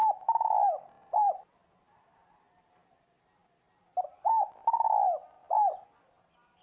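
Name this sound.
dove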